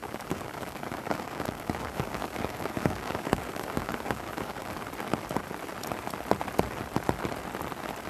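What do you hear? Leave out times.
Steady rain falling in a leafy forest.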